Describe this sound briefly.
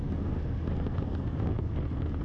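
Car driving steadily on a road: constant engine and tyre noise with a low hum.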